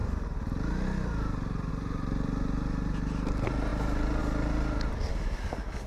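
Honda CRF300 Rally's single-cylinder engine running at low, steady revs while being ridden, with a brief rise and fall in revs about a second in. A single sharp knock a little after halfway.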